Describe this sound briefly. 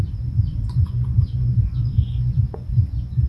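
Scattered short, high, falling chirps over a low, uneven rumble.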